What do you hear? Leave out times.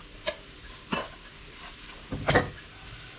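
A metal cooking utensil clinking and scraping against a pan in irregular strokes as fried meat is stirred or dished up.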